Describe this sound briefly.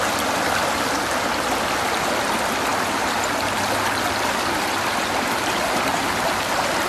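Shallow stream running over a stony bed: a steady rush of flowing water.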